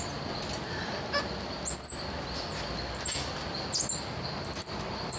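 Squirrel monkeys giving short, very high-pitched chirps, a few at first and then coming more often in the second half, the loudest about one and a half seconds in. A steady high insect drone runs underneath.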